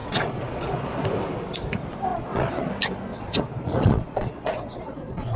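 Close-up eating sounds of someone eating fish with her fingers: scattered small wet mouth clicks and smacks while chewing. There is one sharper knock about four seconds in and a brief louder smack near the end.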